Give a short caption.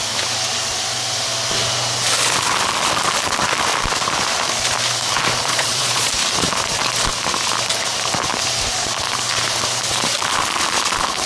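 Hart stick vacuum running over carpet.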